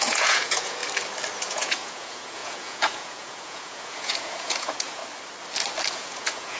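Small plastic-wheeled tricycle rolling slowly over block paving, giving scattered light clicks and ticks: a cluster near the start, one sharper click midway, and another cluster about two thirds through.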